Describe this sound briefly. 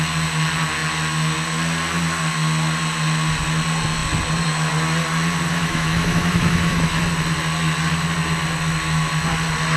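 A tricopter's three electric motors and propellers running steadily, heard from the camera mounted on board as a strong even hum with higher overtones and a constant hiss.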